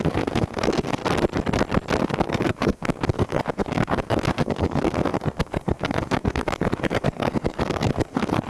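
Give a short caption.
Motorcycle riding at road speed: steady engine running under heavy wind rush, with rapid buffeting on the microphone.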